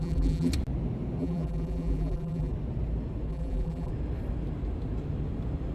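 A car driving: a steady low road and engine rumble, with a sharp click and a brief break in the sound just over half a second in.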